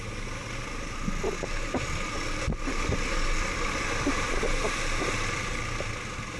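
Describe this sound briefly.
ATV engine running, heard from the rider's seat.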